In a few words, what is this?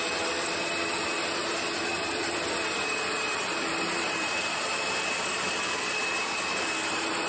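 vacuum cleaner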